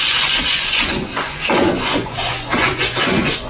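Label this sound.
concrete trowel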